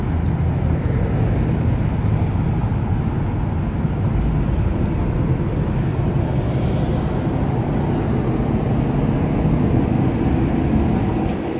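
Electric trolley bus pulling up slowly at close range over a steady street-traffic rumble. The rumble eases off near the end.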